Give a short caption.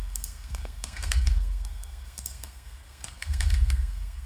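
Scattered clicks of a computer mouse and keyboard keys, with a few dull low bumps in between.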